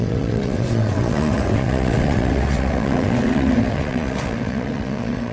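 An engine running, growing louder to its peak about three to four seconds in and then easing off.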